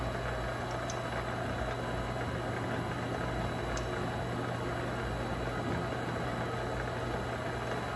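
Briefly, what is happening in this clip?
Vevor MX400 mini lathe running steadily, its motor and spindle giving an even hum, while a drill bit in the tailstock chuck bores into the spinning workpiece.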